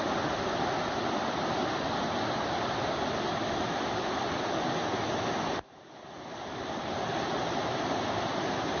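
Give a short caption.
Mountain stream rushing over rocks in small cascades: a steady, even rush of white water.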